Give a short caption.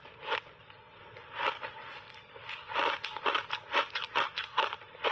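Shaved ice being bitten and chewed right at the microphone, crunching.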